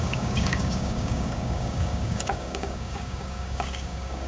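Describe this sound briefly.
Wet clay being worked by hand: faint soft squishes and light taps as a metal blade cuts strips of clay on a work board and fingers press them down.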